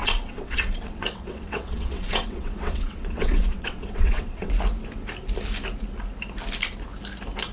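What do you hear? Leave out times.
Wet, sticky eating sounds: rice and curry mixed and squeezed by hand and chewed with lip smacks, as a stream of irregular small clicks.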